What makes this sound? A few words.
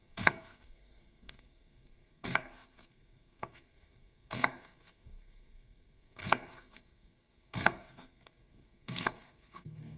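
knife chopping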